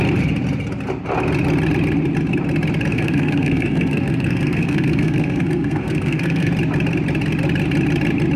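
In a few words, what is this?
aircraft engine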